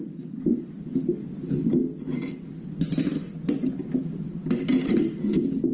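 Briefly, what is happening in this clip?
Small metal hand tools and wires being handled: irregular clinks, knocks and short scrapes.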